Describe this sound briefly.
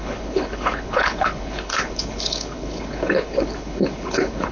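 Close-miked mouth sounds of a person chewing a bite of breaded hot dog.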